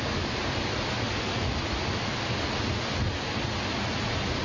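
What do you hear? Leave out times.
Water pouring over Niagara's Horseshoe Falls: a steady, unbroken rush.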